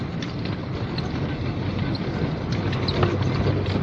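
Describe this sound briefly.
Cabin noise of a GAZelle van driving in city traffic: steady engine and road noise.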